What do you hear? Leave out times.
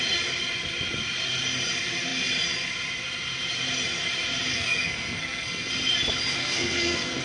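A train running along the tracks, with several steady high tones over the rumble of the wheels.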